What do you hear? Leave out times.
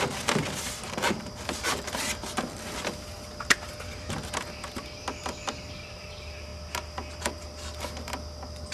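Cardboard template sheets being shifted, pressed and slid against the ribs and floor of an aluminum jon boat: irregular rustling, scraping and light knocks.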